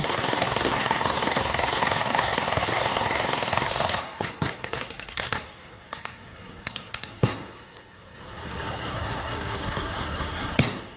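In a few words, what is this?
machine gun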